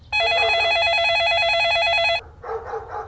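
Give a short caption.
Telephone ringing with a trilling bell tone.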